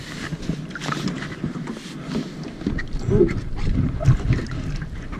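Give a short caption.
A hooked largemouth bass thrashing and splashing at the surface beside a small boat.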